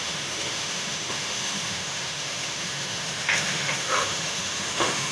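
Sliced onions and green chillies sizzling steadily in hot oil in an aluminium pot, with a few sharp clicks from the second half onward.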